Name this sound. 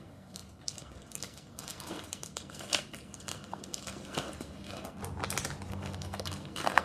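foil wrapper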